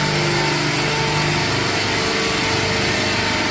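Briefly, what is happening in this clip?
Murka PR Forta-630 two-shaft circular-saw canter (two 37 kW motors) sawing a 450 mm log lengthwise with six saws at full speed.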